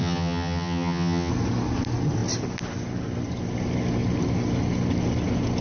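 Saltwater reef aquarium running: a steady wash of circulating water over a low, steady hum, with a few brief sharp ticks near the start and about two seconds in.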